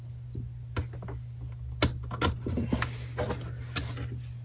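Light, scattered clicks and taps of hands working small plastic parts and fuel lines at a leaf blower's carburetor.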